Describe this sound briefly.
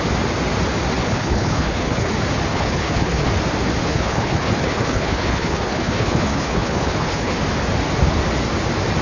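Floodwater rushing across pavement in a steady, even wash of noise.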